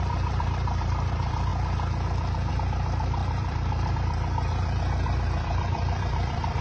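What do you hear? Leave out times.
Boat's inboard engine running steadily out of the water, its exhaust open to the air.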